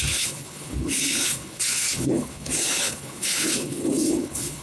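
Felt-tip marker drawing on paper in a quick series of faint scratchy strokes, about one stroke a second or a little faster, as curved tail-feather lines are drawn.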